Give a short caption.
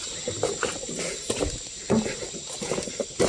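Footsteps on a dirt track, with irregular knocks and clicks.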